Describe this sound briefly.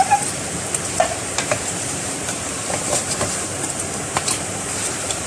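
Wooden spatula stirring raw chicken pieces in liquid in an aluminium karahi: irregular scrapes and knocks of wood against the metal pan, over a steady high hiss that slowly fades.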